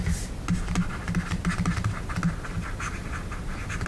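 Stylus tapping and scratching on a pen tablet while words are handwritten: a quick, irregular run of light clicks and short scratches.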